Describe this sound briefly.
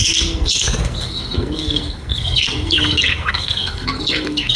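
A flock of budgerigars chattering.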